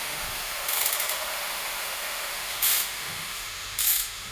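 Hand ratchet wrench clicking in four short strokes, roughly a second apart, as a torch-heated, formerly seized bolt is backed out of an aluminium cylinder head. It is turning out easily. A faint steady hiss runs underneath.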